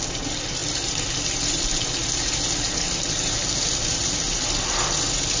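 Red tomato paste sizzling steadily in hot ghee in a steel kadhai as spoonfuls of it are added.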